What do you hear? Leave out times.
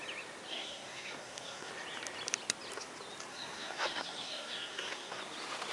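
Small birds chirping and calling over a faint outdoor background, with a few sharp clicks.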